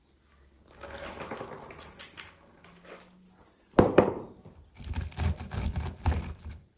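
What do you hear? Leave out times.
Shelled walnut kernels crushed under a wooden rolling pin on a wooden cutting board.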